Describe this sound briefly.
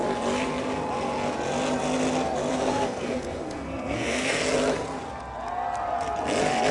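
A Stock Car Brasil race car's V8 engine is revved up and down over and over as the car spins donuts, with its rear tyres screeching as they spin and smoke.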